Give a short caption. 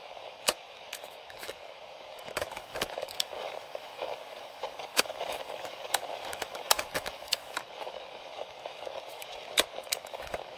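Vintage FM/AM cassette radio giving out a steady static hiss with irregular sharp crackles and pops, no station coming through, as its side dial is turned.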